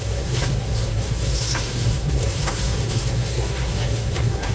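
Steady low mechanical hum of kitchen machinery, with a few light clicks and crinkles from a plastic bag and chopped cold-cut pieces being handled on a stainless-steel counter.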